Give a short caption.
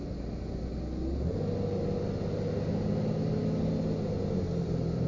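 LiAZ-5292.65 city bus engine and road noise heard from inside the passenger cabin while the bus drives.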